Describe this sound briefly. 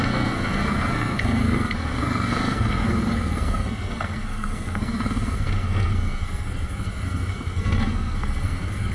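ATV engine running at low trail speed, a steady low drone, with scattered knocks and rattles from the machine bouncing over ruts and mud.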